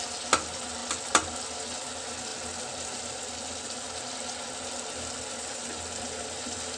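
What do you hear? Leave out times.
Chopped onions, tomatoes and green chillies sizzling steadily in oil in a wok while being stirred. A metal spatula now and then clicks and scrapes against the pan.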